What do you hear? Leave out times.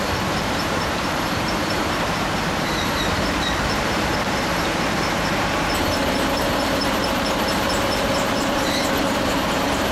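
Steady, dense machinery noise of an aggregate washing and screening plant at work: vibrating screens and conveyor belts.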